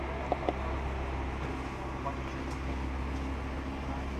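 Steady low mechanical hum, with two short light clicks about half a second in.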